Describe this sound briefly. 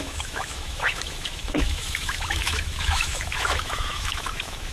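Shallow muddy water splashing and sloshing as hands scoop through it and catfish thrash in the shallows: a run of short, irregular splashes and slaps.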